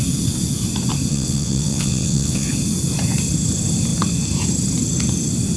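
Night chorus of crickets and other insects, a steady high trill, over a constant low rumble, with scattered brief ticks.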